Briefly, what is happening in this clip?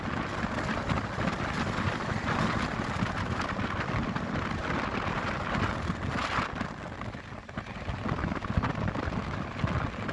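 Steady rush of a passenger train running at high speed, heard from an open coach door: wheels running on the rails with wind buffeting the microphone.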